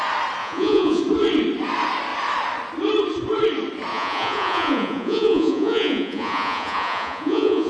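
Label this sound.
chanting group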